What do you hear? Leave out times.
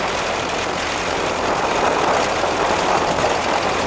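Ford farm tractor engine running steadily, heard close up from on board, with water splashing and rushing past the pontoons.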